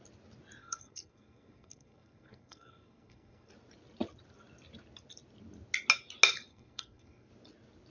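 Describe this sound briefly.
Person eating: quiet chewing and mouth clicks.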